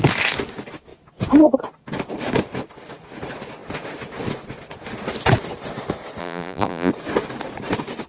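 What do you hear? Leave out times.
Rustling and crinkling of a fabric backpack, a canvas tote bag and papers being handled and packed, with scattered light knocks.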